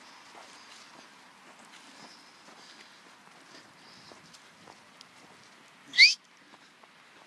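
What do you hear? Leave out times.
Footsteps crunching through snow.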